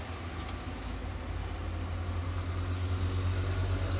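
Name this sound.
truck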